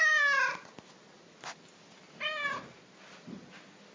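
Domestic cat meowing twice: a longer, louder meow near the start that falls slightly in pitch, then a shorter, quieter meow about halfway through.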